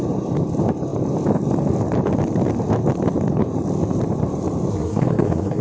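Steady wind buffeting the microphone of a moving motorcycle, with the bike's engine and road noise underneath.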